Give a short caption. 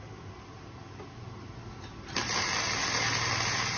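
Kobe MIG-272K gasless (flux-core) MIG welder welding thick steel: after a short quiet.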